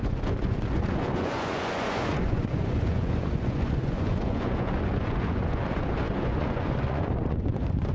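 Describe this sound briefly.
Loud freefall airstream buffeting a camera's microphone during a skydive.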